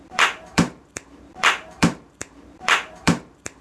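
Hands beating out a repeating clap, tap, snap pattern: a hand clap, a tap and a finger snap in turn. The group comes round three times, about once every second and a quarter.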